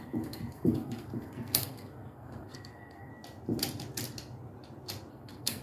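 A screwdriver working the terminal screws of a 15 amp duplex receptacle held in the hand: irregular small metal clicks and scrapes, with a few louder knocks as the wired receptacle is handled.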